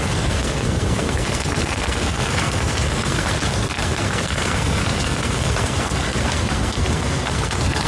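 Rain pattering steadily on the fabric of a pop-up hunting ground blind, a dense run of fine drop ticks over a low wind rumble.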